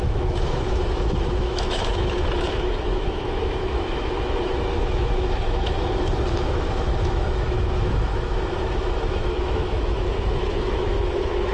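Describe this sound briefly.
A bicycle riding along at speed: wind rushing over the microphone and tyres rolling on the road.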